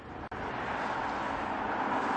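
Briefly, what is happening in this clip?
Audi Q3 driving on an open road.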